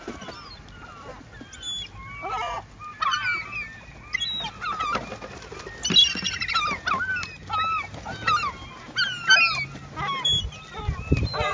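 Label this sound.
gull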